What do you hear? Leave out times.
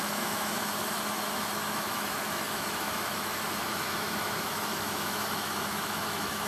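Diesel engine of a single-drum road roller running steadily as the machine drives over loose earth.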